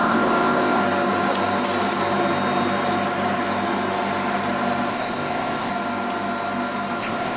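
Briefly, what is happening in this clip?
Elektrokar electric meat grinder running steadily under load while grinding meat. It is a constant motor hum and whine that does not change.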